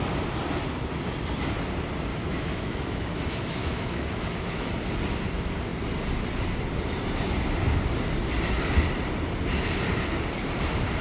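New York City subway car running along the track, heard from inside the car: a steady rumble of wheels on rails, with two brief knocks about eight and nine seconds in.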